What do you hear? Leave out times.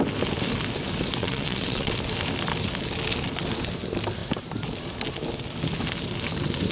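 Wind buffeting an action camera's microphone, a steady rumbling rush, with a few sharp clicks and knocks from the camera being handled or jostled.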